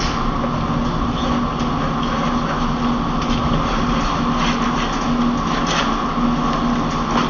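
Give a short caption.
Water sloshing and splashing in a plastic bucket as a rubber gold-sluice mat is worked and rinsed by hand, washing the gold concentrate out of it. A faint steady hum runs underneath.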